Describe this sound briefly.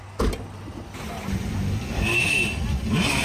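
Yamaha WaveRunner's engine running out of the water on its trailer, revving up and down, with water spraying out of its jet.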